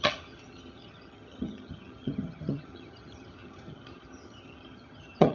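Dishes knocking on a wooden table as a steel bowl and a plate are set down: two taps at the start, softer knocks around one and a half to two and a half seconds in, and one sharp knock about five seconds in. Birds chirp faintly in the background throughout.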